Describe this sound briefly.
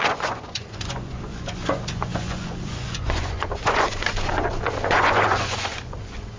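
Sheets of paper rustling and flapping as they are handled, with scattered clicks and taps.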